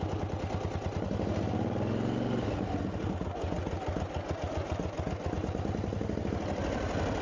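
1937 Harley-Davidson Knucklehead's 61-cubic-inch overhead-valve V-twin running, revving up about one and a half seconds in as the bike pulls away, then running steadily as it rides off.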